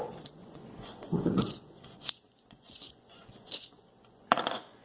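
Scattered small clicks and crackles of a wooden pencil and its pointed tip being pressed into a pink eraser by hand, with a sharper crack about four and a half seconds in.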